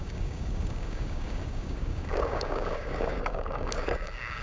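Downhill mountain bike rolling fast over a dirt trail, with heavy wind rushing over the microphone. About halfway through, tyre noise on the loose dirt grows louder, with a few sharp rattling knocks from the bike.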